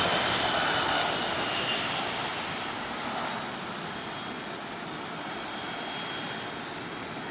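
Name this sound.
airplane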